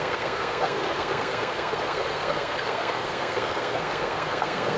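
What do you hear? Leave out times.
Water of a shallow rocky stream rushing steadily over stones.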